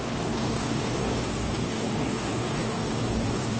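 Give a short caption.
Steady droning hum of the Kintetsu 50000 series Shimakaze electric train standing at the platform, its onboard equipment and fans running, echoing in the underground station.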